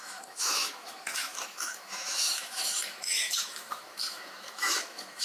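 Metal fork scraping and clinking against a foil tray and a small bowl while noodles are gathered, with two louder scraping strokes, one about a second in and one near the end.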